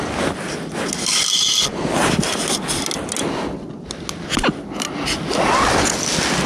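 Hands handling a plastic pike-fishing float (kruzhok) and its line, with scraping and rustling. The loudest rustle comes about one and a half seconds in, followed by a run of short sharp clicks around the middle.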